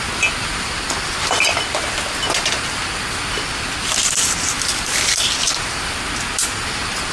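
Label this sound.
construction work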